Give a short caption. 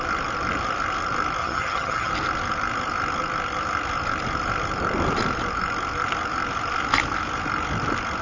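Steady hum and rumble of a bicycle being ridden along a paved path, with a few sharp clicks or knocks, three in all, spread through the ride.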